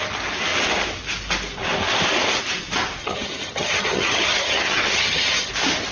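Tissue paper crinkling and rustling as it is pulled out of a new leather clutch, an irregular run of crackly rustles that is loudest a little past halfway.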